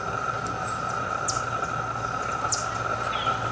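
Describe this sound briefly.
A steady high-pitched drone.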